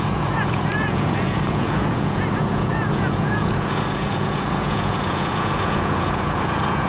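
Outdoor background of a steady low hum with wind noise, and a few faint short high chirps in the first half.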